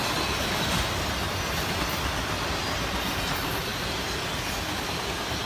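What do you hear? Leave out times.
Freight train of autorack cars rolling past.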